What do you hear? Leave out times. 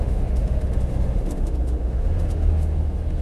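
Land Rover Defender 90's performance-tuned 2.5-litre turbo diesel running steadily on the move, heard from inside the soft-top cab as a low drone over road noise.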